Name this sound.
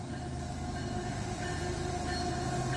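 freight train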